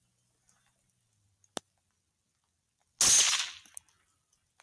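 A single rifle shot about three seconds in, loud and sudden with a short fading echo, preceded by one sharp click a little more than a second earlier.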